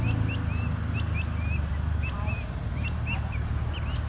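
Small birds chirping: a quick string of short, high chirps, some rising and some falling, over a low steady rumble.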